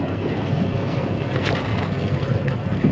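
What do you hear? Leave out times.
Boat outboard motor running at a low, steady hum, with water washing at the stern.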